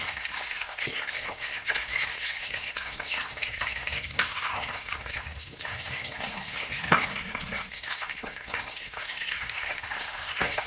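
Shrimp and vegetable fritters (bakwan udang) deep-frying in hot oil in a hammered metal wok: a steady, dense sizzle and crackle, with a few louder clicks.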